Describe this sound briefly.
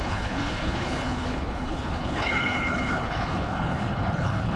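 Melbourne A1-class tram running along street track, with its rolling and motor noise mixed with road traffic in a steady rumble.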